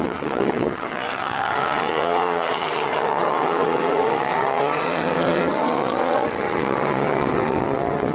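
Mini Cooper's four-cylinder engine revving hard as the car accelerates away from a standing start, climbing in pitch and dropping back at each upshift, fading as it drives off. Wind buffets the microphone at the start.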